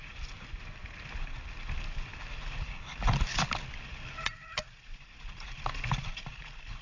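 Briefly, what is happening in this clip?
Mountain bike rattling and jolting down a rough dirt and rock trail, with a steady rush of wind on the camera's microphone and many sharp knocks from bumps in the ground.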